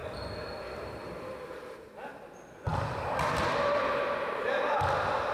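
A futsal ball being kicked and bouncing on a wooden sports-hall floor, echoing in the hall, with players shouting; the play gets louder about halfway through, with two sharp ball strikes about a second and a half apart.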